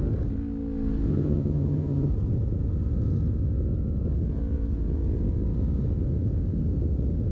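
Wind noise rushing over the microphone of a sport motorcycle at around 50 to 60 mph, with the bike's engine running steadily beneath it. About half a second in, the wind briefly eases and the engine's note comes through clearly.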